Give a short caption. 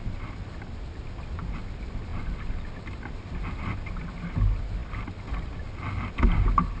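Water lapping and gurgling against the hull of a Hobie sail kayak moving slowly through calm water. A few short sharp knocks stand out.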